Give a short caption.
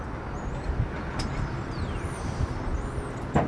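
Steady outdoor background of distant road traffic rising from the street below.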